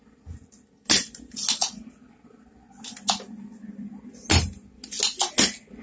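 A series of about nine sharp, irregular clicks and snaps as tools and a CRT TV's circuit board are handled, over a faint steady low hum.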